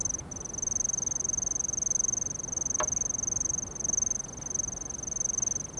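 A steady, high-pitched cricket trill, with a single click about halfway through.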